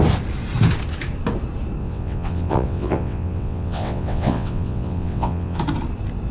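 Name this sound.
shoe sanding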